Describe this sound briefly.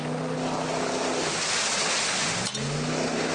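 Racing speedboat engine.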